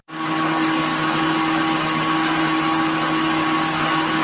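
Westpoint countertop blender running at a steady speed, blending milk, bananas and strawberries into a smooth milkshake. The motor cuts in suddenly just after the start and holds an even pitch.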